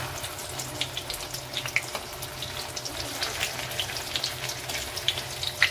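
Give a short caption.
Spring rolls frying in hot oil in a wok.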